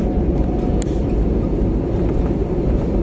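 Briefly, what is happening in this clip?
Cabin noise inside an Airbus A320-200 during its landing rollout: a steady low rumble of the wheels on the runway and the engines.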